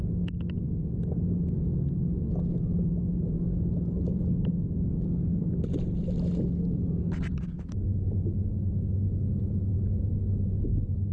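Steady low hum of a bass boat's motor over a rumble; the hum drops in pitch about eight seconds in. A few light clicks and a short hiss come around the middle.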